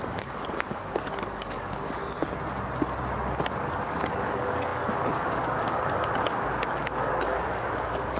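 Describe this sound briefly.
Footsteps walking on a paved path with irregular clicks and knocks of a handheld camcorder being carried, over a steady hiss.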